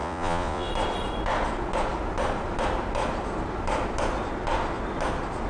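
Marker pen writing on a whiteboard: a string of short, faint taps and ticks, about two to three a second, as the letters are stroked out, with a brief high squeak about half a second in.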